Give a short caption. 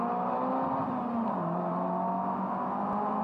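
Four-cylinder car engine heard from inside the cabin, accelerating hard.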